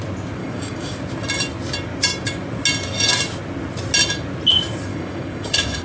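A series of light clinks and taps against ceramic bowls while croquettes are dipped in egg and rolled in bread crumbs, the loudest near the middle.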